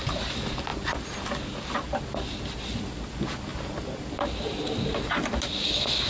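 Scattered light plastic clicks and snaps as a netbook's keyboard is pressed and seated into its case, about one a second, with a faint hiss near the end.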